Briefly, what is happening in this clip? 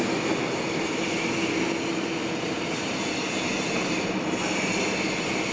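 Hydraulic scrap car baler running under load, its lid pressing a scrap car body flat in the chamber: a loud, steady machine noise with a held whine.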